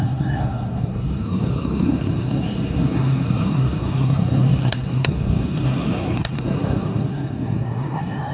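Low, steady hum of a distant engine, broken by three sharp clicks about halfway through.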